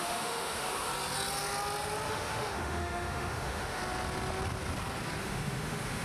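Performance car engine at full throttle, its pitch climbing steadily, with one quick upshift about halfway through where the pitch drops and then climbs again; road and wind noise underneath.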